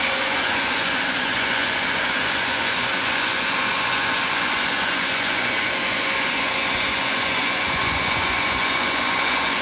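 New electric motor on a bulk tank washer pump running steadily, a constant motor hum and whine.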